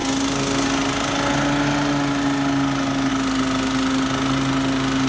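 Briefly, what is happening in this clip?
Toro TurfMaster 30-inch HDX walk-behind mower cutting long grass with side discharge.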